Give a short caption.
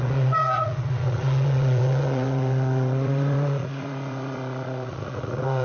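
Historic rally car engines, among them a Porsche 911, revving and accelerating through the gears in a run of short edited clips, the engine note changing abruptly at each cut.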